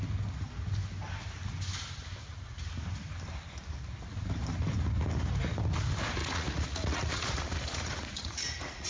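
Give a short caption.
A barrel-racing mare galloping the barrel pattern on arena dirt, her hoofbeats falling in a quick, uneven run of low thuds as she drives between and turns around the barrels.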